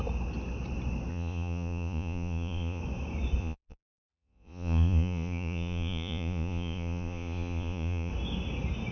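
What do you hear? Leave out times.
Crickets trilling in a steady, continuous chorus, over a low background hiss, with scattered faint ticks.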